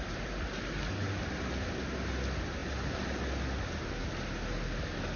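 Steady rush of water, with wind rumbling on the microphone.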